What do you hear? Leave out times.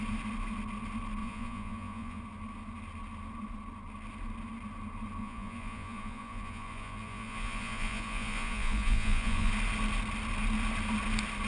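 BMW Z4 Coupé driving on a road, heard from a camera mounted outside the car by the door mirror.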